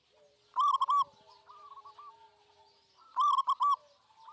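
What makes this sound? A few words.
zebra dove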